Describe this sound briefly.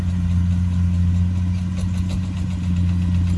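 An engine running steadily with a low, even hum.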